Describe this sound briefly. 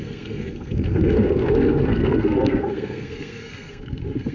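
Scuba regulator exhaust bubbles heard underwater.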